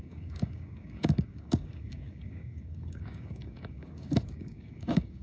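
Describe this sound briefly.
German shepherd chewing and biting a soccer ball, with a handful of sharp clicks from teeth on the ball's hard cover, scattered through the first two-thirds, over quieter gnawing.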